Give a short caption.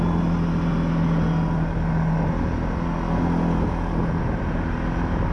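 ATV engine running under a rider on a dirt trail.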